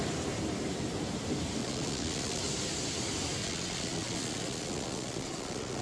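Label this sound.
ocean waves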